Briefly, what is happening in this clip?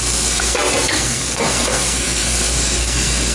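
Diced potatoes sizzling in oil in a non-stick frying pan while a wooden spatula stirs them, with a few short scrapes of the spatula against the pan.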